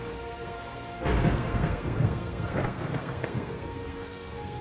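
Thunderstorm sounds: steady rain with a loud roll of thunder starting about a second in, then a smaller rumble a little later.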